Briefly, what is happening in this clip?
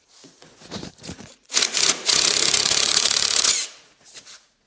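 Hand ratchet wrench clicking in short runs as the bolts holding the plow's steel side plate and rubber sideboard are backed out.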